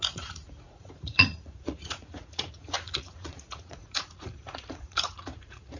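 Chewing and crunching a green mango salad with fried dried snakeskin gourami: a run of faint crisp crunches, with a louder one about a second in.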